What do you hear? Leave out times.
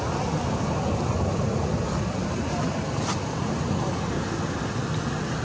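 Steady outdoor background noise, like road traffic.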